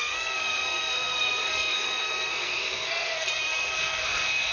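STIHL battery-powered chainsaw cutting through a log, a steady high electric whine. The saw is resting in the cut and sinking through under its own weight rather than being pushed.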